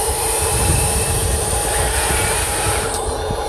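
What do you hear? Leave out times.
Huina radio-controlled excavator's electric motors running with a steady whine as it digs and swings to load dirt into a model dump truck, over an uneven low rumble.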